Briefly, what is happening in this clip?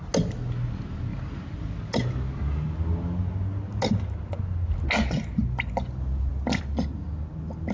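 Plastic bottle of automatic transmission fluid glugging as it is poured into a filler funnel.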